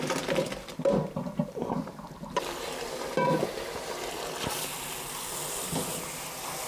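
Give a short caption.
Parboiled rice being drained.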